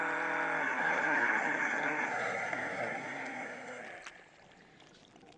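A low, steady droning tone with several even overtones, slowly fading and ending about three and a half seconds in.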